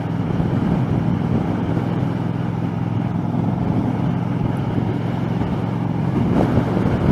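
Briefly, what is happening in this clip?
A 2013 Triumph America's 865cc parallel-twin engine running steadily at cruising speed under the rider, with wind and road noise.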